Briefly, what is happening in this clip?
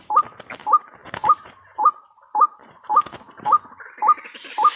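White-breasted waterhen calls.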